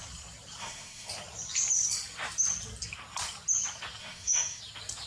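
A small bird chirping: short, high chirps repeating about once a second from about one and a half seconds in, with one sharp click near the middle.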